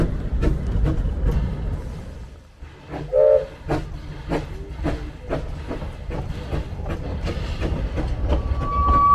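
Steam locomotive under way: a short, loud blast on its whistle about three seconds in, over a steady low rumble with repeated clicking of wheels on the rails. A thin high tone sounds briefly near the end.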